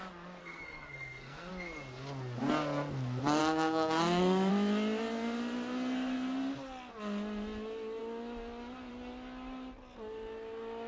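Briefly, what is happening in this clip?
Rally cars passing at speed one after another. The engines rev up and drop back repeatedly through gear changes, loudest as each car goes by. First comes a Subaru Impreza.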